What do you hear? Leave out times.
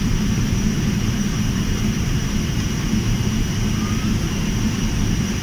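Jet airliner's turbofan engines running during taxi, heard from inside the passenger cabin: a steady low rumble with a steady high-pitched whine over it.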